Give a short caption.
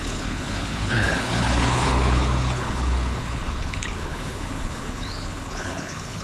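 Road traffic with a motor vehicle passing close by.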